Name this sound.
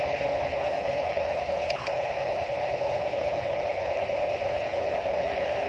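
hum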